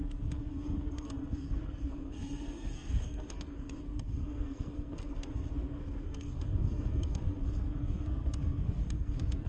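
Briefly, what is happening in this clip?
Trek Fuel EX mountain bike rolling along a dirt singletrack: a continuous low rumble of wind and tyre noise on the camera's microphone.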